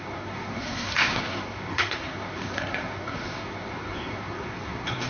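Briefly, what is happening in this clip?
Plastic ping pong ball clicking and bouncing on a hard stone floor as a cat bats it about.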